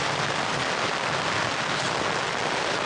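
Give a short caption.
Heavy rain falling steadily on the fabric awning and canopy overhead, a dense, even hiss with a few individual drips ticking through it.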